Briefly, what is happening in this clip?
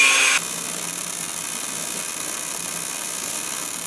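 Metal fabrication shop noise: a steady machine hum with a few held tones.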